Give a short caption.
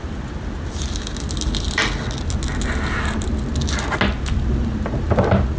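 Cord rustling as it is pulled through a bead, with three sharp clicks of the bead knocking.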